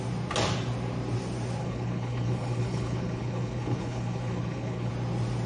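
A steady low hum, with one sharp knock a little under half a second in.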